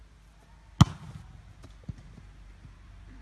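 A football kicked with a sharp, loud thump about half a second in, followed by a softer thump about a second later, over a low steady rumble.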